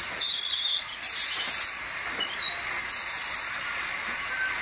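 Westinghouse-Amrail R68 subway cars rolling along the track, a steady rumble of wheels on rail with two short high hisses, about a second in and again about three seconds in.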